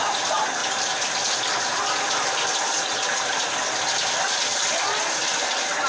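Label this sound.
shower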